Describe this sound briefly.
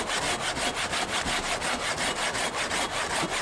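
Silky BigBoy folding pull-stroke saw with a 14-inch straight blade and medium teeth cutting through a log, in quick, even rasping strokes.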